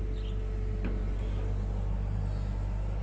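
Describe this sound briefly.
Hitachi 120 excavator's diesel engine running steadily under load while the bucket digs mud out of a ditch, with scattered knocks and scrapes from the bucket and boom and an occasional short whine.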